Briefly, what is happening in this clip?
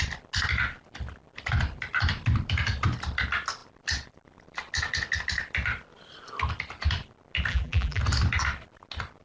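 Typing on a computer keyboard: bursts of rapid key clicks separated by short pauses.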